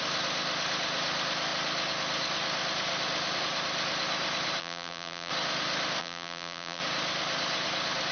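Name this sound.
tractor engine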